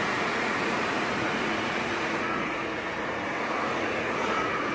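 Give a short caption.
Handheld hair dryer running steadily, a continuous rush of air with a faint motor hum, during a straight blow-dry with a round brush.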